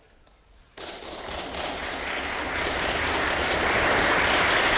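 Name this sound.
applause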